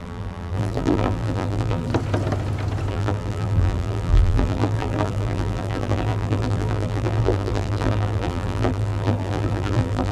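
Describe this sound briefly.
Rain pattering on a car's roof and windows, heard from inside the cabin as a dense, irregular spatter of drops over a low steady hum.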